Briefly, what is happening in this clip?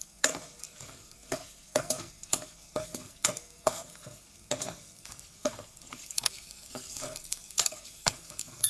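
A metal spoon stirring and scraping around a stainless steel pot, with frequent sharp clinks that ring briefly, over hot oil sizzling as whole spices (panch phoron, dried red chilli, bay leaf) and ginger fry in the tempering.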